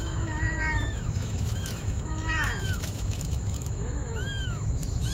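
Young kitten mewing repeatedly: about five short, high-pitched mews, each rising and falling in pitch.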